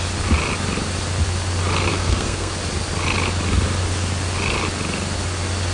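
A domestic cat purring faintly and steadily, close to the microphone.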